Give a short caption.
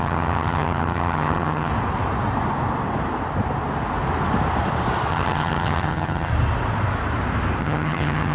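Steady hiss of highway traffic: tyres of passing cars on the road.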